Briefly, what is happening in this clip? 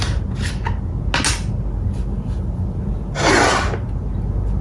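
Makruk (Thai chess) pieces being handled and moved on the board.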